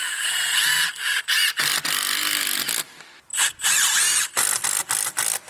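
Cordless power driver running screws through a wooden cleat into the wall: one long run of about three seconds with a rising whine, then a shorter run and a few quick trigger bursts near the end.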